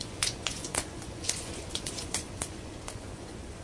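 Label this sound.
frying spices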